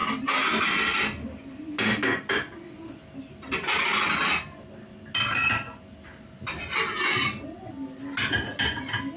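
Pans and metal kitchenware clattering and scraping on a gas stovetop and counter, in about six short bursts.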